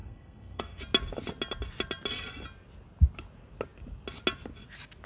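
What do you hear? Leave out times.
Kitchen knife cutting chunks of raw pumpkin held in the hand over a steel tray, with crisp cuts and pieces dropping onto the metal.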